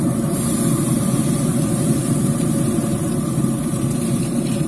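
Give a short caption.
Steady mechanical hum of the pellet grill's fan running, with a high sizzle from the steaks on the grate and a few light clicks of tongs.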